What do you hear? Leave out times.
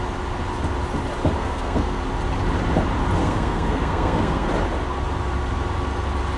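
Passenger train running, heard from inside the carriage: a steady, loud rumble with a faint steady whine and a few short knocks.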